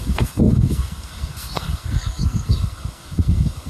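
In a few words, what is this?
bird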